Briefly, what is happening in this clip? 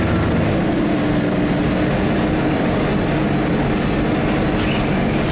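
Scania L113CRB bus's rear-mounted 11-litre six-cylinder turbo CNG engine and ZF five-speed automatic gearbox, heard from inside the passenger cabin. The engine drones steadily.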